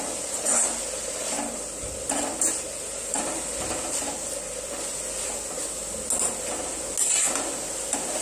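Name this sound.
spoon in pot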